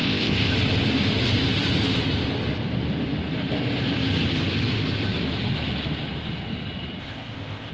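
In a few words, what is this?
train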